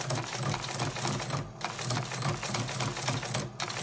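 Teletype Model 15 keyboard being typed on while its printer echoes each character, a fast mechanical clatter of keys, typebars and selector mechanism with two short pauses between words, over the steady hum of the machine's running motor.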